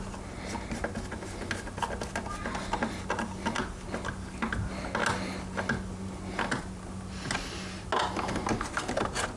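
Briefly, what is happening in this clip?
Irregular light clicks and taps of a hand screwdriver driving screws into a plastic hoverboard shell, with the shell being handled.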